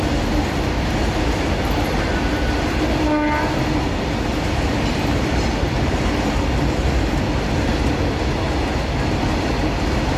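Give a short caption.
Open steel freight wagons of a long goods train rolling past on the track.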